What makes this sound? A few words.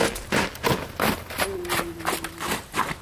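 horse hooves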